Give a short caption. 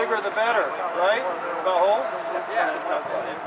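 Indistinct voices of people talking, with no words clear enough to make out.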